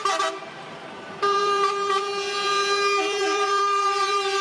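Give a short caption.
Convoy of trucks driving past with engines running and horns sounding.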